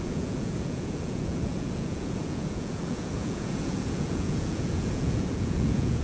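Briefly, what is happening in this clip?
North Sea waves breaking and washing on a sandy beach, with wind buffeting the microphone.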